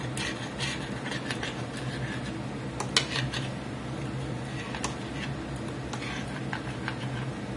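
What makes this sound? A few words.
spoon and pot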